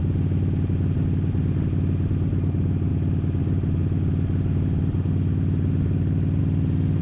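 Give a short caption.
Harley-Davidson V-twin motorcycle engine running steadily at cruising speed, its low note holding an even pitch throughout.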